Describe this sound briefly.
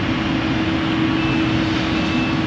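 Heavy construction machinery running steadily, with a constant engine hum under a broad rumble.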